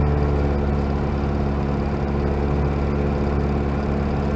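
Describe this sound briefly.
Comco Ikarus C22 ultralight's engine and propeller heard from inside the cockpit, running steadily at reduced power on the approach to a grass strip.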